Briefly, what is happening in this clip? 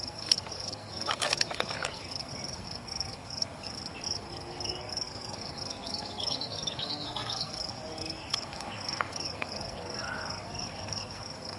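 Steady, high-pitched pulsing trill of calling insects, with a few soft knocks and rustles scattered through.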